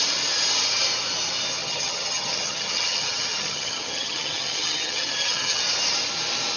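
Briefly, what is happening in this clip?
Portable table saw ripping pine pallet boards along the fence: the motor runs steadily while the blade cuts, its pitch sagging and recovering under the load.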